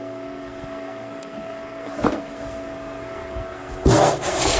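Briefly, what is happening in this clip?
Handling of a large cardboard shipping box and its contents. There is a knock as the rack server is lifted out, a few light knocks.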